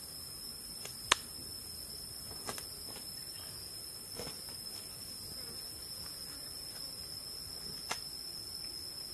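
Insects singing in one steady, unbroken high-pitched tone over a hiss. A few sharp clicks from handling come through, the loudest about one and a half seconds in and another near the end.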